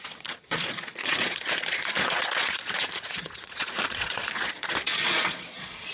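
Clear plastic bag crinkling and rustling as it is opened by hand, starting about a second in, with sharp clicks of the steel links of a saw chain being pulled out of it.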